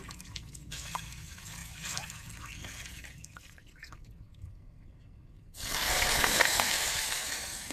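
Water sloshing and trickling as chopped bitter melon pieces are rubbed and rinsed by hand in a basin. After a short quiet gap, a loud, even hissing rush starts suddenly about five seconds in and fades slowly.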